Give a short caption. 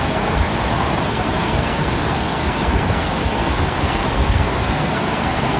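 Shallow rocky creek rushing over small rapids.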